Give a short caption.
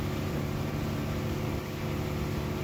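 A passenger boat's engine running steadily at an even pitch, under a constant hiss.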